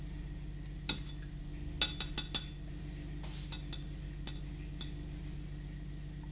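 Paintbrush clinking against the rim of a water cup as it is rinsed: one clink about half a second in, a quick run of four a second later, a short swish of water, then a few lighter clinks, over a low steady hum.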